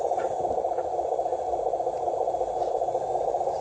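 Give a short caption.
Radio-controlled model dump truck running: a steady, gritty mechanical noise.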